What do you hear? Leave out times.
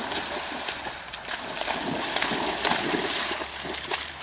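Dog splashing through a shallow river.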